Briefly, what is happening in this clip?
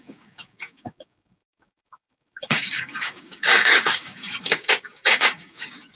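Paper being handled and torn against a metal straightedge ruler: light paper clicks and rustles.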